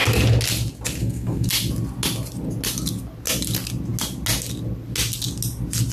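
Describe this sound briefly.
Sharp plastic clicks and clacks from handling a plastic toy case and a bundle of felt-tip pens.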